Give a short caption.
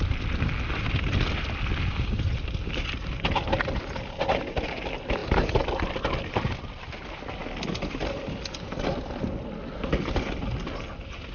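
2020 Norco Sight full-suspension mountain bike riding fast down a rough dirt trail: a steady rushing noise of tyres on dirt and air, with frequent knocks and clatter from the bike as it rolls over roots and rocks.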